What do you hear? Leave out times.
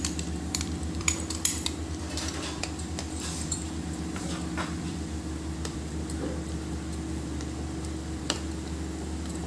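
Metal spoon stirring and scraping chopped vegetables into thick gram-flour batter in a glass bowl.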